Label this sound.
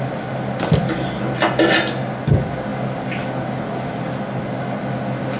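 metal tank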